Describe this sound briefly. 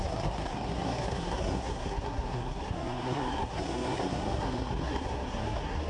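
Racing kart engine running hard, its pitch falling and rising several times as the revs drop into corners and climb again on the straights, under heavy low rumble from wind buffeting the camera housing.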